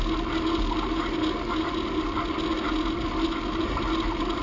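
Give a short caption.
A steady engine drone that holds the same pitch throughout.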